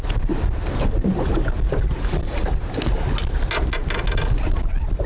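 Wind buffeting the microphone in an open boat, with a quick run of sharp clicks and knocks about three to four seconds in.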